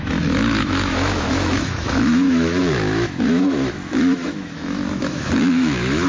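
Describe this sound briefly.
Yamaha YFZ450R racing quad's single-cylinder four-stroke engine revving hard and backing off over and over.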